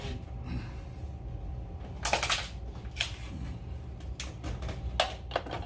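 Handling noise on a cluttered workbench: a run of short knocks and clicks as things are reached for, picked up and set down, with a dense clatter about two seconds in, over a steady low hum.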